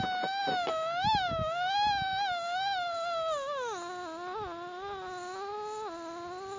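Mosquito buzzing, a high whine that wavers up and down, drops lower about three and a half seconds in and cuts off abruptly near the end.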